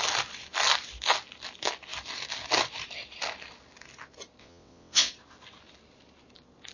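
Food being handled in a kitchen: a dense run of short, sharp crunching strokes for about four seconds, then one sharp click about five seconds in.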